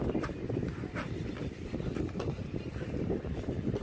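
Close handling noise, a dense rustling rumble, with a few light clicks as a cardboard phone box is handled and opened.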